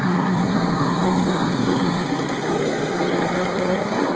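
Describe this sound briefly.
Vermeer BC600XL wood chipper running steadily with a constant engine hum.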